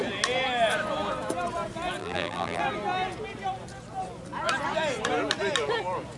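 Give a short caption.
Voices of softball players and spectators calling out across the field.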